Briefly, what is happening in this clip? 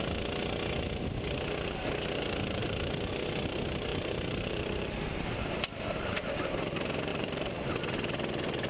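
Racing kart engine running hard from on board, its pitch rising and falling over and over as the throttle is opened and closed through a series of corners.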